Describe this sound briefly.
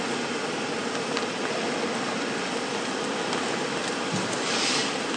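Small electric blower fan inside an inflatable decoration running steadily as the nylon figure fills.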